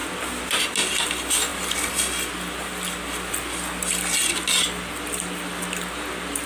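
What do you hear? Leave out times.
Knife and fork clicking and scraping against a plate while cutting fried beef meatballs: a few sharp clicks.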